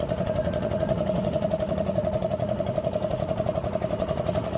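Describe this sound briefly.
Concrete mixer's engine running steadily at a constant speed: one unchanging hum that holds the same pitch throughout.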